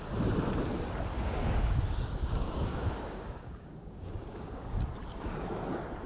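Small waves breaking and washing up the sand, with wind buffeting the microphone; the sound swells and eases. A few sharp clicks, several of them close together near the end.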